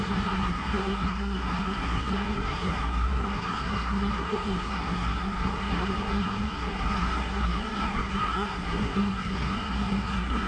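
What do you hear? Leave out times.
2006 Yamaha YZF-R1's inline-four engine, fitted with a Yoshimura titanium exhaust, running at a steady speed under cruise, with no rise or fall in pitch. A low wind rumble sits underneath.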